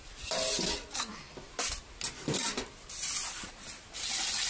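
Stainless steel plates being set down and shifted on a concrete floor: a few light clinks and knocks, some with a short metallic ring, with soft rustling in between.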